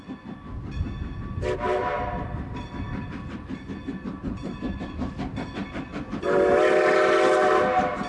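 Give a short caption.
Baldwin 2-10-0 Decapod steam locomotive working away from a start, its exhaust beats growing louder and quicker.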